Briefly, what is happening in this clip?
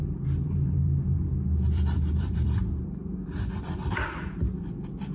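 Knife cutting a mango on a cutting board: scraping and rustling, with four sharp knocks of the blade or fruit against the board over a low steady hum.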